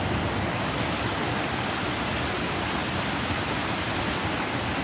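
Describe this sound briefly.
Shallow rocky stream running over stones: a steady rush of water whose tone changes suddenly a few times.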